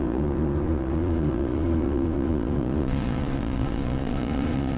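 Boat's outboard motor running steadily at cruising speed, with a low rumble of hull and water beneath the drone. About three seconds in the drone steps to a lower, steady pitch.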